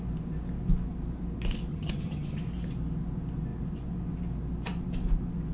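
Tarot cards being handled, a few light clicks and flicks as cards are moved in the hand, over a steady low hum.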